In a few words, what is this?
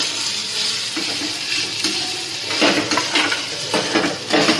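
stirring pan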